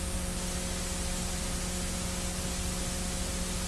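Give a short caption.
Steady electrical hum and hiss with no other sound, the noise floor of an old recording.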